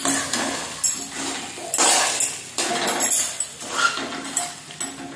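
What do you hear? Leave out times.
A metal spoon scraping and clinking against a metal kadai as spiced chicken pieces are stirred, in quick irregular strokes.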